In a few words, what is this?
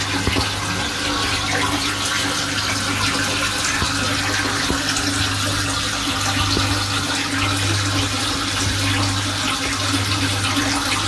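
aquarium water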